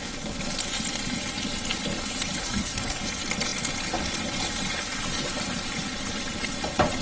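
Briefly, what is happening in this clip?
Bacon strips sizzling and spattering in a frying pan on a Coleman propane camp stove: a dense, steady crackle, with a few sharper clicks.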